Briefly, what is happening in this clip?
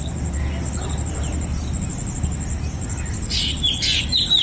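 Birds calling over and over outdoors, short falling calls, often two in quick succession, over a faint steady high trill.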